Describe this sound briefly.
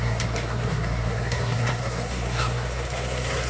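Digitrac PP51i tractor's diesel engine running steadily under load while pulling a double 20-disc harrow through soil.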